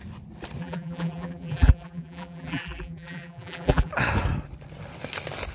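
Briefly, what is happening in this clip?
A knife cutting and scraping at the tough main stem of a red cabbage.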